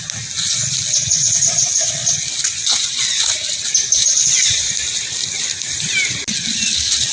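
Insects chirping in rapid high-pitched trains over a low outdoor rumble, with a few sharp clicks near the middle.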